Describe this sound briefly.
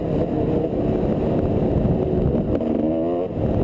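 Dirt bike engine running hard around a motocross track, heard from the rider's helmet camera, its pitch repeatedly climbing and dropping as the rider accelerates, shifts and backs off.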